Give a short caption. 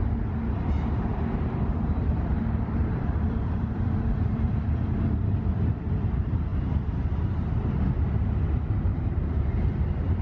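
A freight train passing.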